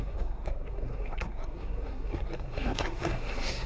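A person biting and chewing a batter-fried fish fillet, the crisp batter crackling in short clicks that come thickest about two and a half seconds in.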